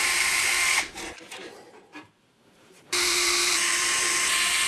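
Compact cordless electric screwdriver running as it backs out the case's bracket screws. One run stops about a second in; after a short pause with light clicks, a second run starts about three seconds in and stops near the end.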